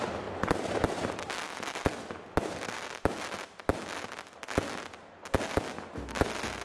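Aerial fireworks going off in quick, irregular succession: many sharp bangs over a steady crackle from bursting shells and glittering stars.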